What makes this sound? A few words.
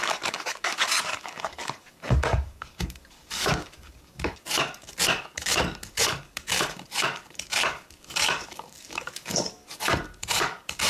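knife chopping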